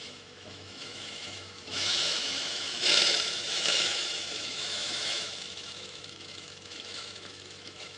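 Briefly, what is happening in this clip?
Wet pieces of slate pencil clattering and scraping against a steel bowl as they are stirred with a utensil.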